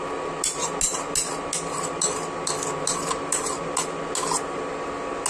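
Steel spoon clicking and scraping against a small white bowl as tomato ketchup is scraped out into a pan: a steady run of light clicks, about two to three a second, over a faint steady hum.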